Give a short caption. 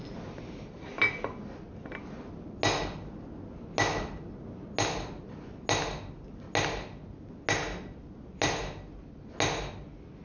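Hammer blows on a hand-held chisel set into the center line of a hot steel leaf on the anvil, re-cutting the leaf's center vein.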